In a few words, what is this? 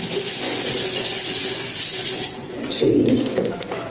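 water tap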